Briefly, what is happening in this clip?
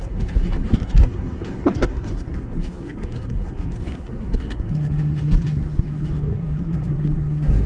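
Small clicks and taps of wires and a plastic splice connector being handled and fitted.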